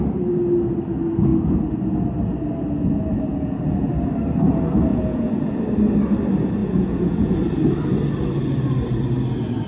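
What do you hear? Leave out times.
Meitetsu 2000 series μSKY electric train pulling into the platform: its motors whine in several tones that glide steadily down in pitch as it slows. Wheel clatter and rumble grow louder as it comes alongside.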